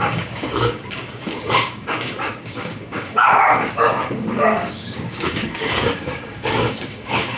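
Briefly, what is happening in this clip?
Two golden retrievers play-fighting, growling and barking at each other.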